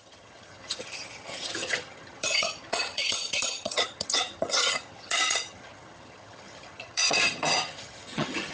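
Clinks, knocks and scrapes of a utensil and a plastic tub against the stainless steel mixing bowl of a Thermomix as partly frozen ice cream mixture is scraped into it. There is a dense run of sharp knocks from about two to five seconds in, and a few more near the end.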